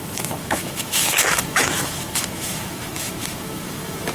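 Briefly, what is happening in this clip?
Paper and plastic rustling and crinkling as a DVD box set's booklet and case are handled.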